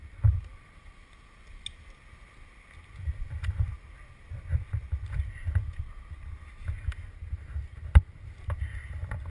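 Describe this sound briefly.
Close-up climbing noise from a tree climber on spikes on a poplar trunk: irregular low bumps and rubbing of rope, gear and clothing against the bark.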